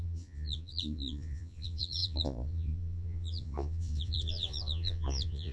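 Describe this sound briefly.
Newly hatched chicks peeping.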